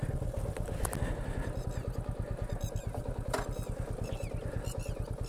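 Royal Enfield Meteor 350's single-cylinder engine running at low speed under a slow ride, a steady, rapid thumping.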